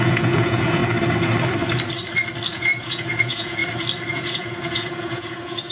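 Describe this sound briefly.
WMW BT10/2 drill press running while a 13 mm twist drill bores into a metal plate, the bit squealing and chattering as it cuts.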